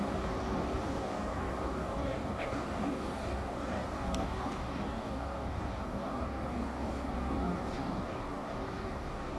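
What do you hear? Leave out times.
Diesel locomotive engines running steadily, a low drone with a steady hum, from the RailAdventure ex-HST power car of a train moving slowly away. A few faint clicks are heard over it.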